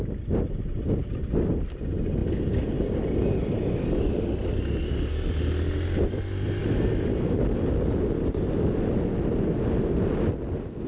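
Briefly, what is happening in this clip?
Wind buffeting a moving vehicle-mounted camera's microphone over steady road and engine noise.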